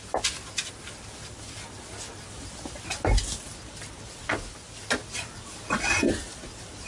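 Bricks from an old clay-laid brick chimney being lifted off and set down: a series of irregular knocks and clunks, brick on brick.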